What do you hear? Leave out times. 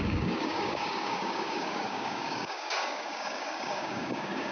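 A heavy engine running steadily, with gusts of wind buffeting the microphone.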